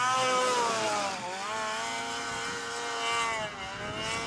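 Snowmobile engine under throttle as the sled carves and climbs a snowy slope, its pitch rising and falling several times as the rider works the throttle.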